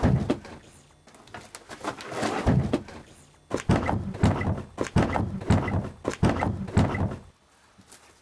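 Scuffling with knocks and thuds against the wooden boards and door of a shed, ending in a run of sharp knocks about two a second that stops near the end.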